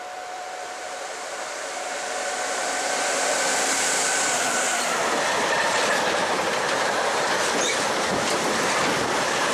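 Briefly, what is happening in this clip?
Freight train running through a station at speed.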